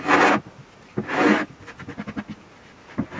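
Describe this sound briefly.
No. 4 hand plane taking shavings off a plywood edge: about six short, irregularly spaced strokes, each a brief scraping swish.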